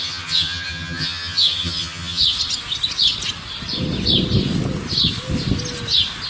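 A small bird chirping over and over, short falling notes about twice a second. About three and a half seconds in, a low rumbling noise swells for a second or so, louder than the chirps.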